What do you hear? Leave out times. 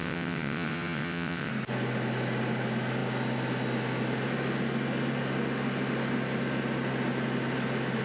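Compact TYM tractor's diesel engine running steadily as its front-loader hydraulic tree shear cuts small trees. Sharp wood cracks and splintering snaps come now and then over the hum.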